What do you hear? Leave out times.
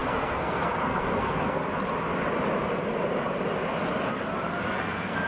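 Airbus A380-841's four Rolls-Royce Trent 970 turbofans on final approach: a loud, steady jet rumble.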